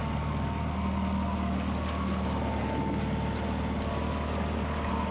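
Fishing boat's engine running steadily at trolling speed, a constant low hum.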